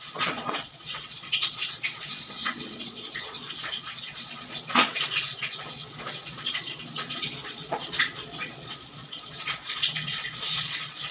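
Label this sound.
frying oil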